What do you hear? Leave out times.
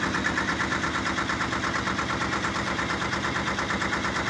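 Small tour boat's engine running steadily under way, with a fast, even chugging, heard from on board.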